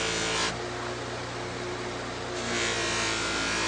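Electric buffer motor running steadily with cloth buffing wheels, and the hiss of a steel knife blade being polished against a wheel. The hiss drops away for about two seconds starting under a second in, leaving the motor hum, then comes back.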